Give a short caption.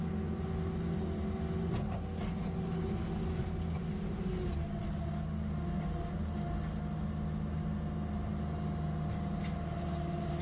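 Cat 305.5E mini excavator running under digging load, heard from the cab: the steady diesel engine with a hydraulic whine that comes and goes as the boom and Engcon tiltrotator bucket work.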